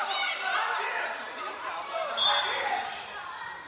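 Several people calling out and talking over one another in a large hall, the voices overlapping and getting quieter toward the end.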